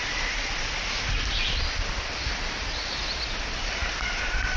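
Rural outdoor ambience: steady background noise with a low rumble, and a few short, faint bird chirps. A thin, steady whistle-like tone comes in about four seconds in.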